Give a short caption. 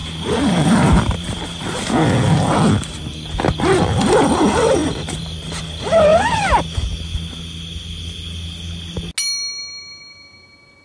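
Several animal calls that bend up and down in pitch over a steady high drone.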